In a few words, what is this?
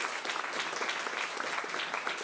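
audience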